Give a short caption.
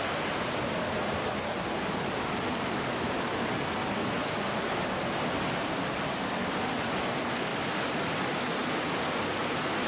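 Partnach river in spate after a rainstorm, rushing white water through the narrow limestone gorge with a waterfall pouring into it: a steady, unbroken rush of water.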